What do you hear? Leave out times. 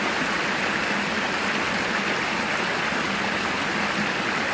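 Small woodland stream splashing and gurgling steadily over a low rock ledge and through a boulder-strewn bed.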